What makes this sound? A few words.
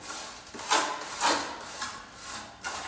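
trowel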